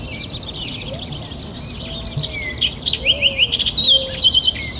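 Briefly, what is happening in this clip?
Small birds chirping and twittering in quick high bursts, with a short lower sliding call recurring now and then.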